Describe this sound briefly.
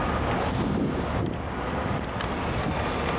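Steady low rumble of distant engines, with a few faint clicks.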